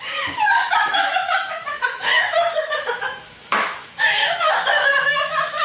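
Two people laughing hard, in long wavering peals without words. A single sharp click cuts through about three and a half seconds in.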